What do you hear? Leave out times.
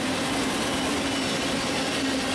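Freight train of autorack cars rolling past at steady speed, steel wheels running on the rails with a steady droning tone over the noise.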